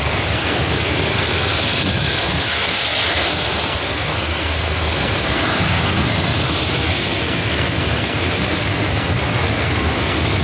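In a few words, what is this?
rain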